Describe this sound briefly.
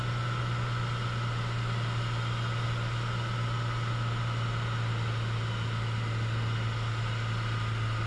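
Cessna U-206G Stationair's six-cylinder piston engine and propeller droning steadily, heard inside the cabin, on approach to landing.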